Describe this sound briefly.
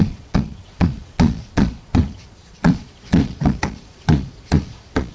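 Hollow plastic sandpit lid being slapped by a small child's hand.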